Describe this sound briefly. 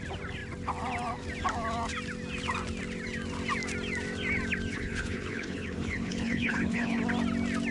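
A flock of chickens, hens and roosters, clucking and chirping continuously as they feed.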